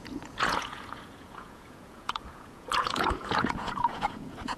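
Underwater water noise picked up by a mask-mounted action camera while freediving: scattered clicks and crackles, a short whoosh, and a burst of gurgling and sloshing in the second half.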